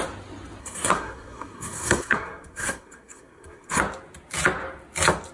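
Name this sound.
chopping and frying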